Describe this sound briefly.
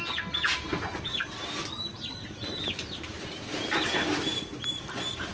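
Chickens calling: a scattered series of short, high calls.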